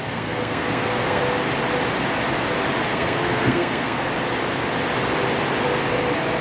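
Heavy rain pouring steadily onto a swimming pool and the ground around it, an even, unbroken hiss.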